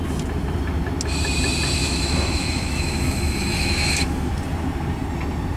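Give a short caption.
Freight train of tank cars rolling past with a steady low rumble.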